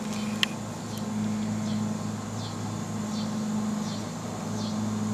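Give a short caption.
A steady low hum.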